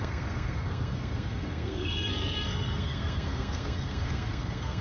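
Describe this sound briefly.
Steady low city traffic rumble.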